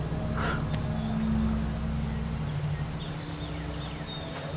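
Low, steady droning tones of an ominous film underscore. A short breathy rustle comes about half a second in, and faint high chirps come near the end as the drone fades.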